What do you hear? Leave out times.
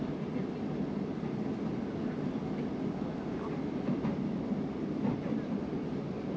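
KRL commuter electric train running along the line, heard from inside the carriage: a steady rumble of wheels on rails.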